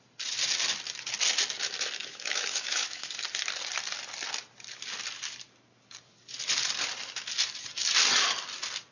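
Crinkling and rustling of a crumpled translucent sticker sheet as stickers are peeled off it by hand. It comes in two long stretches, with a short pause about five and a half seconds in.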